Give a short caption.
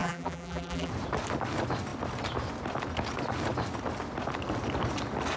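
Running footsteps: sneakers slapping quickly and evenly on concrete sidewalk and asphalt.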